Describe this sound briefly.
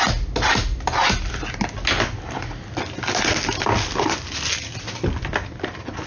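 Trading-card pack wrappers being torn open and crinkled by hand, in irregular crackles and rustles.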